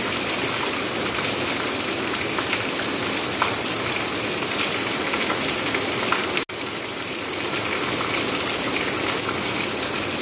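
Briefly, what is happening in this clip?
Heavy rain falling steadily: a dense, even downpour hiss.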